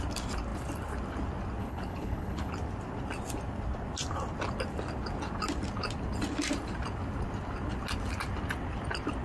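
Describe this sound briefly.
Close-miked chewing and crunching of crispy fried food, with irregular sharp crackles and mouth clicks scattered through, over a faint steady low hum.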